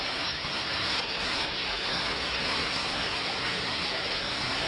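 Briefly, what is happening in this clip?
A loud, steady, even hiss like static, unbroken and without speech.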